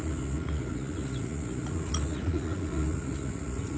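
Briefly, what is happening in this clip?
Garden ambience: birds chirping in many short falling calls over a steady high insect drone, with a few faint clicks of chopsticks against bowls.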